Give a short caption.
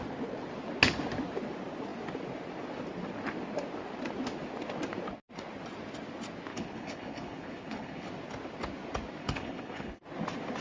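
Machete blade striking and trimming a bamboo pole: sharp irregular knocks.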